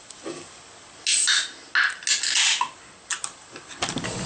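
Aluminium beer can of wheat beer opened by its pull tab: a sharp hiss of escaping gas about one and a half seconds in, followed by a few more short hisses and clicks.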